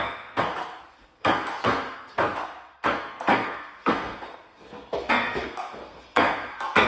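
Table tennis rally: a ping-pong ball clicking sharply off the paddles and table, about two hits a second at an uneven pace, each hit echoing briefly in the room.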